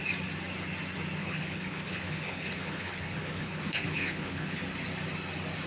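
Kitchen knife slicing through a block of paneer, with one sharp knock about four seconds in as the blade meets the stone countertop, and a few fainter taps. A steady low hum runs underneath.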